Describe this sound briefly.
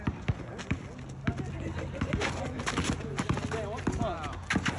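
Basketball bouncing on an outdoor asphalt court among players' running footsteps: sharp, irregular thuds.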